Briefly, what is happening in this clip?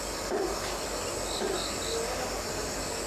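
Insects chorusing at night: a steady high trill.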